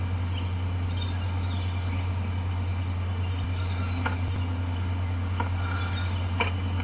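Steady low hum under faint bird chirps that come and go, with a few light clicks in the second half.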